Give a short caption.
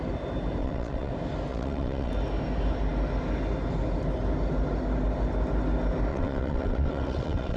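CN diesel freight locomotives running, a steady engine drone with a low rumble that grows louder as the train approaches.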